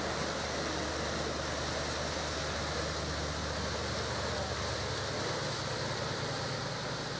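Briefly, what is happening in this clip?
Lifeboat's twin diesel engines running as it pulls away, with propeller wash churning the water into a steady rushing hiss.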